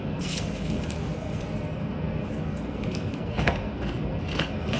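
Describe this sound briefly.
Hand-held metal lemon squeezer being pressed shut on a lemon.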